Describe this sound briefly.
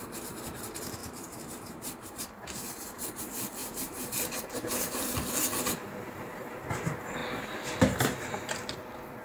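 Handling noise from a laptop motherboard and its heatsink-and-fan assembly being moved and worked on over a repair mat: rubbing and scraping with scattered clicks.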